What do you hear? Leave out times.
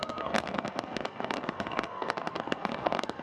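Fireworks finale.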